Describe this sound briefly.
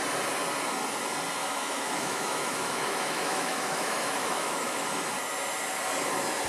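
Electric heat gun running steadily, a constant rush of blown air, aimed at hardened window putty to soften it.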